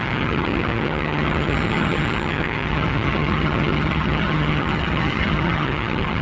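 A medium-size school bus's diesel engine running steadily as the bus pulls slowly past at low speed.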